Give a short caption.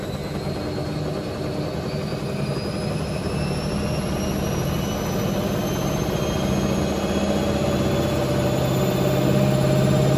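Hotpoint WMA64 washing machine's newly fitted drum motor whining as it speeds up the drum. The whine rises in pitch and grows louder.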